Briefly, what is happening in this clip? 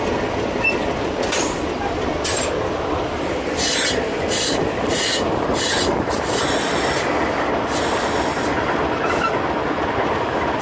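Alco RS-3 diesel locomotive under way, heard from the cab: a steady engine and running rumble.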